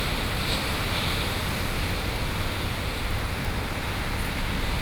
Hualien City, Taiwan - Sound of the waves
Sound of the waves, Binaural recordings, Sony PCM D50+ Soundman OKM II
Hualien County, Taiwan